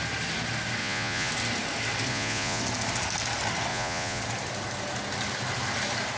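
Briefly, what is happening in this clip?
Vintage Lego 12V train running on its track: a steady mechanical whirr of the electric motor and rolling wheels with a thin high whine.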